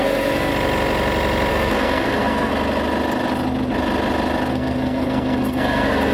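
Telehandler diesel engine running at idle, heard from inside the cab, with a steady rattle under the engine note. The owner puts the rattle down to a slightly loose drive shaft between the gearbox and the engine.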